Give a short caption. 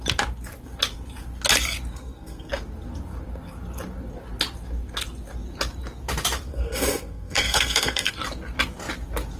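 Chewing and crunching of fried battered shrimp, close to the microphone: irregular crisp crackles and clicks.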